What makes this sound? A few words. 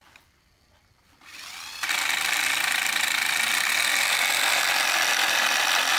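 power drill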